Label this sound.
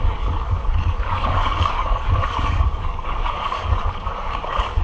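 wading water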